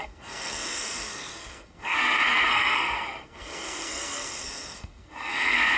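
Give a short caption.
A woman breathing slowly and audibly, in and out, with a hiss.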